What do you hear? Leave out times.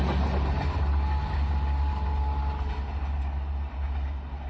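Garib Rath Express hauled by a diesel locomotive passing at speed. The locomotive's horn sounds as the train approaches.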